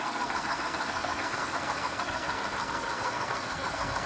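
Small generator engine running steadily at an even speed.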